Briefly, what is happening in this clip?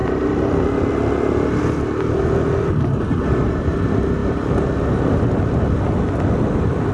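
Motorcycle riding along a road.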